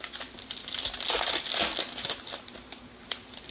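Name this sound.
card pack wrapper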